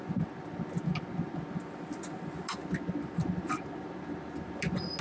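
Scattered small clicks and light knocks of hands handling the wires, connectors and plastic casing of an opened UPS, a few irregularly spaced taps, with a short high beep near the end.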